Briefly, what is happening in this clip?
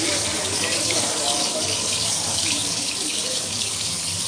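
Sliced onions frying in hot oil in a large iron kadai, a steady sizzle.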